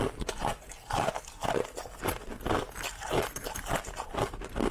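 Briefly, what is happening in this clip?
Hard clear ice being bitten and chewed close to a clip-on microphone.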